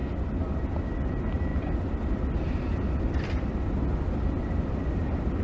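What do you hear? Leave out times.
Steady low rumble of room background noise with a faint, thin high tone running through it, and a couple of faint ticks.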